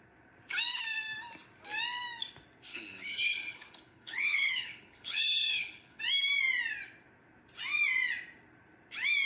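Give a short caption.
Domestic cat meowing over and over: about fifteen separate meows, most rising and falling in pitch.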